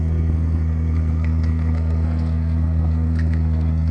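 Portable fire pump's engine running steadily at high speed, a loud, even drone during a firefighting-sport hose attack.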